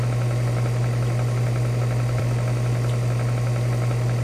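Tank engine idling: a steady low rumble at an even level.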